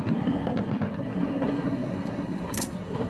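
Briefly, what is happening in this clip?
Aerial fireworks shells launching and bursting in quick, irregular succession: repeated sharp bangs over a steady rumble of further, fainter reports, with faint whistles between them.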